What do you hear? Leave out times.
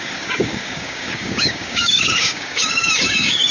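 Gulls calling overhead in repeated bursts of sharp, high cries, with a few quieter stretches between the bursts.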